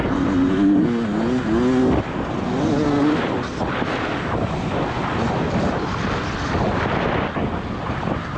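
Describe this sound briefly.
Yamaha YZ125 two-stroke single-cylinder motocross engine revving under hard riding, its pitch climbing and dropping in repeated bursts as the throttle is opened and closed, with the rush of wind and tyres between revs.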